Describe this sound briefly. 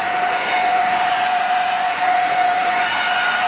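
Vacuum cleaner running steadily, a constant motor whine over a rushing air hiss, as its floor tool is pushed along a mattress.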